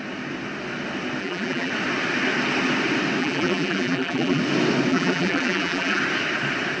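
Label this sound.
sound machine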